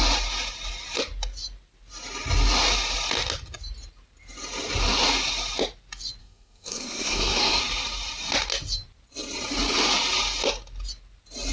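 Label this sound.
kinetic sand cutting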